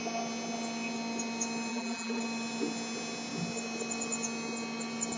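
MPCNC spindle motor running with a steady hum while the bit mills a small block.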